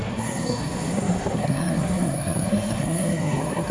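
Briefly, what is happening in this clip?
Inside a 2011 NABI 416.15 (40-SFW) transit bus, its Cummins ISL9 inline-six diesel engine running steadily.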